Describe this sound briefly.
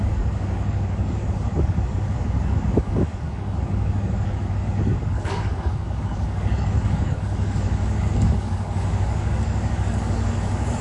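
Diesel tractor with a grain cart running steadily, unloading wheat into a semi grain trailer through its auger, with wind buffeting the microphone.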